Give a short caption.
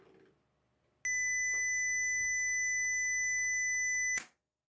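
The clybot C6 robot's Arduino-driven speaker sounds a steady, shrill 2 kHz beep.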